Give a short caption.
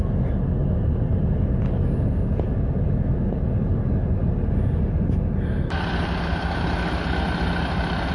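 Low rumble of a vehicle engine.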